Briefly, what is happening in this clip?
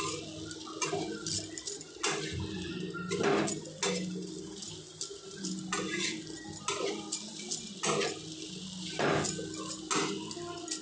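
A metal utensil clinking and scraping irregularly against a metal kadai as vegetables and masala are stirred and mixed.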